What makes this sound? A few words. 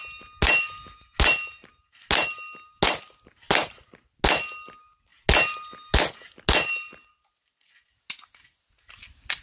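pistol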